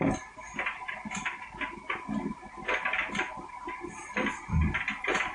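Scattered raindrops ticking and tapping irregularly on a hard surface close to the microphone, several small taps a second, with one heavier low thud about four and a half seconds in.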